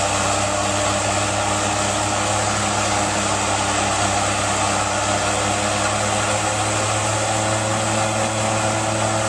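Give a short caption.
Farm tractor engine running steadily at high revs.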